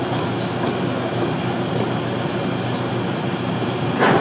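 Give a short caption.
Metal spoons and a ladle clinking against ceramic soup bowls as they are filled and moved, scattered sharp clinks over a steady background noise.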